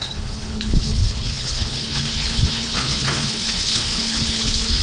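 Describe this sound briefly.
Thin-cut papadam pieces sizzling as they deep-fry in hot oil in a metal kadai.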